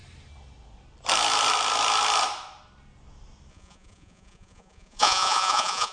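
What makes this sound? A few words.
impact driver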